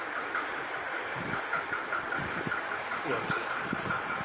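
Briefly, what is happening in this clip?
Steady mechanical room noise with a brighter hum band, broken by scattered soft low knocks and clicks.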